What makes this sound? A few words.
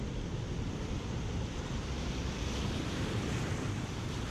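ocean surf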